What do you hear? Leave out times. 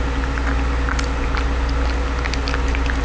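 A cat chewing and lapping wet food from a paper bowl, close-miked: a continuous run of small wet clicks and smacks. A steady low hum runs underneath.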